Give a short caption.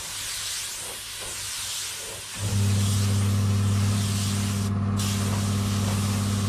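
Steady hiss of compressed air, broken by a few short gaps, as from a spray gun being triggered.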